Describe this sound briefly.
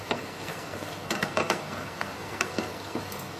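Cashews being stirred as they fry in ghee in a nonstick frying pan: light, irregular clicks and taps of the spatula and nuts against the pan.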